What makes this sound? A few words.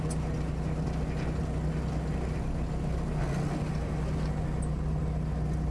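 potato harvester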